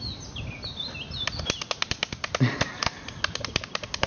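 A man slapping his bare belly with his hands: a rapid, irregular run of sharp slaps starting about one and a half seconds in, after a few small bird chirps.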